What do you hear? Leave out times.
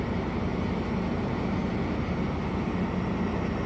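Sounder commuter train's diesel locomotive running steadily beside the platform with a low, even hum.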